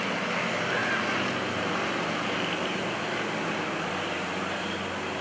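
Nine-cylinder radial engine of an aerobatic trainer droning steadily as it flies past and pulls up, over a broad rushing noise.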